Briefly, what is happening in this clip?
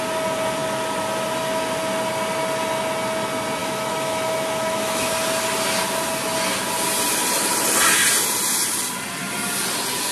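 Vacuum cleaner running with a steady hiss and whine, its pitch shifting now and then as the nozzle works inside an emptied kitchen drawer, with a few brief louder rushes of air.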